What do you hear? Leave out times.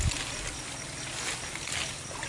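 Muddy water sloshing and splashing, with plant stems and leaves rustling, as people wade and grope by hand through a pond thick with water hyacinth.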